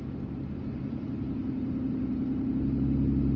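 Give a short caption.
Car engine and road noise heard from inside the moving car.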